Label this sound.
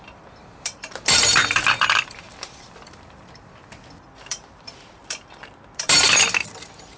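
plastic specimen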